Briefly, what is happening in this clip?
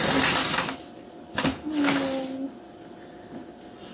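The plastic water tank of a Bissell Little Green ProHeat portable carpet cleaner being handled and lifted off its base.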